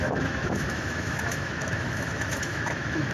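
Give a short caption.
A few light clicks and knocks from hands handling a plastic controller housing and its wiring, over a steady background noise.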